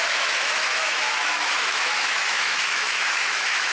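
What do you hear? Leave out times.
Congregation applauding.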